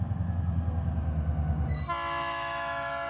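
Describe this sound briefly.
Diesel locomotives of a coal train passing with a low engine rumble.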